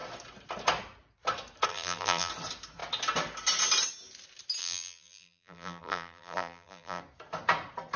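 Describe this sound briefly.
Steel chain clinking and rattling as it is unwrapped by hand from a truck's front coil spring and lower control arm.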